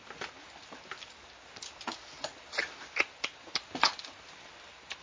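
Eating sounds: fingers picking through seafood papaya salad with cockle shells on a metal tray, heard as irregular short clicks and smacks, growing busier and louder in the middle.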